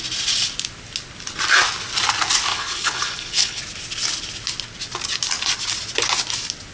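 Paper wrappers of individually wrapped Band-Aid bandages crinkling as they are shuffled between the fingers, a string of small crackles with one sharper, louder crackle about one and a half seconds in. The handling stops shortly before the end.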